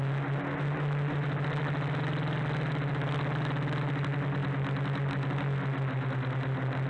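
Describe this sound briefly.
Drone motors and propellers running loud and steady, heard on the aircraft's own camera mic as a hum with many overtones.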